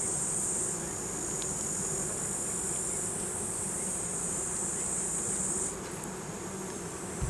Kastna Tammik (oak grove)
small sounds around an ancient oak tree